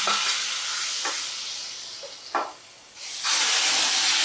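Hot tempering of oil, garlic, dried red chillies, curry leaves and mustard seeds sizzling in spinach dal, fading over about three seconds, with a metal clank at the start and a few light ladle taps. About three seconds in, a fresh loud sizzle as dal is ladled into the still-hot tempering pan.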